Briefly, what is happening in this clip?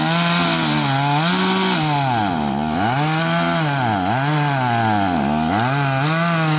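Shindaiwa 757 two-stroke chainsaw idling.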